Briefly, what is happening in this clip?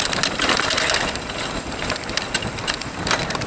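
Wind rushing over the camera microphone and mountain bike tyres rumbling on a dry dirt trail.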